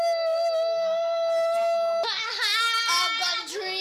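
A young girl's voice holding a long, high sung note for about two seconds, then wavering up and down and settling on a lower held note near the end.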